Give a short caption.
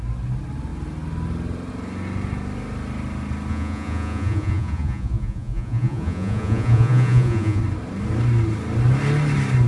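2001 Subaru Legacy Outback's 2.5-litre flat-four boxer engine revved repeatedly in park, rising and falling in pitch several times between idle and about 2,000–3,000 rpm.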